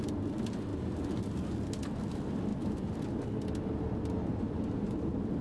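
Steady wind and road noise inside a car driving through a strong thunderstorm inflow jet of about 60–70 mph winds, with scattered sharp ticks against the car.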